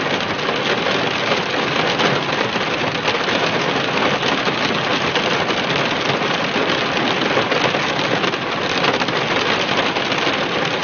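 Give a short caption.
Steady rain falling on a surface: an even, unbroken hiss of many drops.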